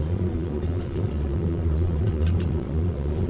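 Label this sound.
hammer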